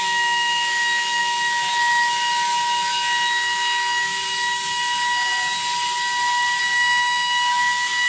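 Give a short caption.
Polishing spindle on a six-axis robot arm, spinning a polishing pad with a steady high-pitched whine.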